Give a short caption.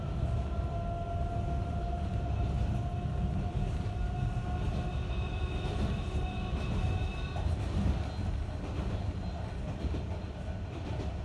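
Sanki Railway Series 270 narrow-gauge electric train running: a steady rumble of wheels on rail.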